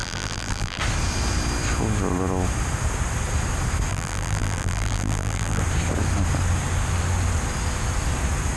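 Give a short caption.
Steady low rumble of wind on the microphone.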